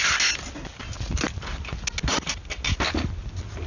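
Metal hand tools and motorcycle parts clinking and clattering as they are handled and put down. A brief rush of noise at the start is followed by a few separate sharp knocks.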